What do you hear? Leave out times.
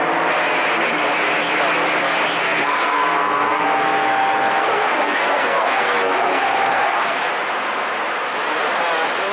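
CB radio receiver on channel 28 hissing with static and faint, garbled voices of distant stations coming in on skip, none of them clear.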